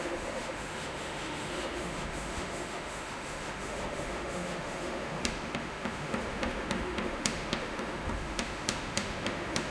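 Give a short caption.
Chalk on a chalkboard: faint scraping.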